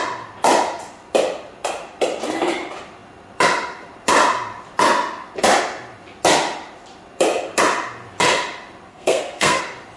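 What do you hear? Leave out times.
Pickleball paddle hitting a plastic pickleball in a steady volley rally.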